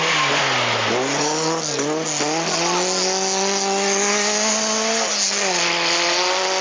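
Rally car engine revving hard: its pitch wavers, climbs from about one to three seconds in, holds high, then drops a step about five seconds in and runs on steadily.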